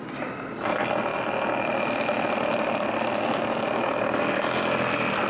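Small homemade two-transistor pulse motor, a single coil driving a diametrically magnetized magnet rotor from a 9-volt battery, starting up with a sharp onset about a second in and then running with a steady hum that slowly grows louder.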